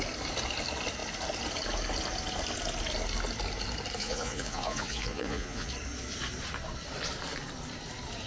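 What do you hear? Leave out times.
Water and liquid sounds while cooking.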